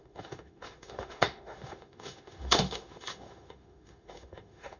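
Fingernails clicking and scraping on a stiff cardboard box as someone pries at its tucked-in lid and cannot get it open. There are irregular small clicks throughout, with a louder bump just under three seconds in.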